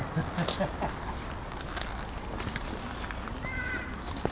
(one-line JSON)
{"title": "Maribor, Piramida - bell", "date": "2012-05-27 12:25:00", "description": "at Piramida, the little chapel on top of the hill, people frequently ring the bell when they arrive.", "latitude": "46.57", "longitude": "15.65", "altitude": "373", "timezone": "Europe/Ljubljana"}